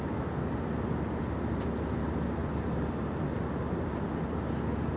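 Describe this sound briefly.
Steady cabin noise of an Airbus A320 airliner in flight, the even rumble of its engines and the airflow over the fuselage.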